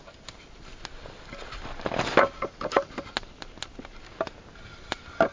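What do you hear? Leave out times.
Split wooden slats knocking and clattering as they are laid onto the pole frame of a handmade bushcraft chair, with scattered small clicks between.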